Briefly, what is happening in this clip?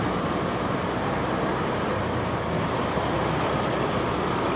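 Ride-along sound from a motorcycle creeping through dense stop-and-go traffic: the steady hum of its engine mixed with the noise of surrounding cars and motorbikes.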